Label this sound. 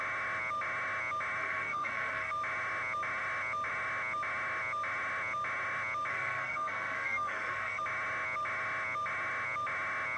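buzz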